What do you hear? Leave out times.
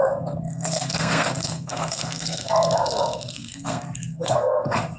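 A seal sticker being peeled off a cardboard box, with bursts of tearing and crinkling as the box and its clear plastic case are handled.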